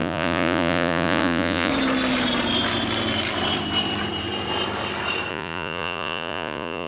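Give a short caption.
Two Supermarine Spitfires' Rolls-Royce Merlin V12 engines running in formation flight.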